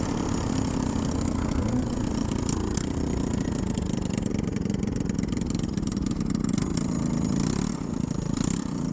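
Small engines of Honda Ruckus-based scooters running steadily while riding, heard from the rider's helmet, with a slight dip in level about seven and a half seconds in.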